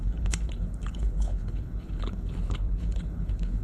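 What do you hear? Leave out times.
Close-miked wet food sounds from a wooden spoon working through chunks of beef in thick coconut-milk sauce in a metal pot, over a steady low rumble.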